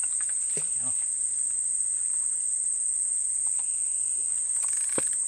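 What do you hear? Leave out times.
Steady, high-pitched buzzing of an insect chorus, crickets or cicadas, droning without a break.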